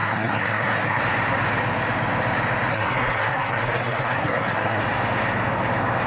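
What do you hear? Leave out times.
British Rail Class 60 diesel locomotive's eight-cylinder Mirrlees engine running steadily as the locomotive moves slowly.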